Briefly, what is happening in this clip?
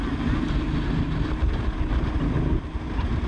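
Speedboat engine running hard at speed, with wind on the microphone and the rush of water and spray.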